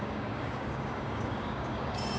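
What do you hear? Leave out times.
A low buzzing drone swells up from silence.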